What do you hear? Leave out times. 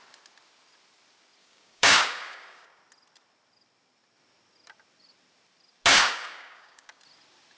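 Four shots from a Harrington & Richardson Model 622 .22 rimfire revolver fired slowly, each a sharp crack with a short decaying tail.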